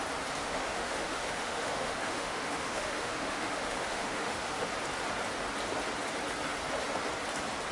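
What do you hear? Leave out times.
Heavy rain falling steadily, a dense even hiss of drops with no change in strength and no thunder.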